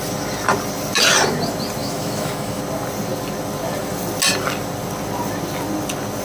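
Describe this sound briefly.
Metal spatula stirring noodles in boiling broth in a metal karahi, knocking and clinking against the pan's sides in scattered sharp clinks.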